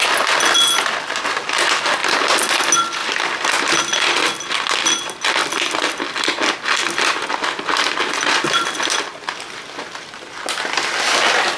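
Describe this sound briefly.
A plastic granola pouch crinkling as it is handled and tipped, with granola clusters rattling into a white ceramic bowl in uneven bursts.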